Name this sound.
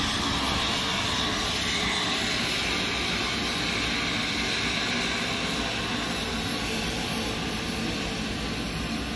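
jet engine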